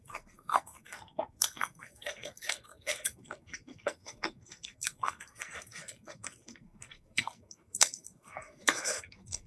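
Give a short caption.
A person chewing food close to the microphone: a steady, dense run of short mouth clicks and smacks, with a few louder bites.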